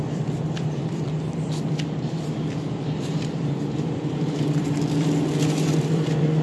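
Steady low hum of supermarket refrigeration and ventilation, with scattered light clicks and rustles from the phone being carried.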